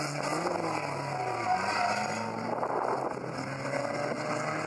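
Engines of 2-litre banger racing cars running and revving as they drive around the track, the pitch rising and falling.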